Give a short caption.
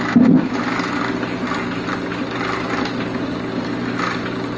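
Film projector running.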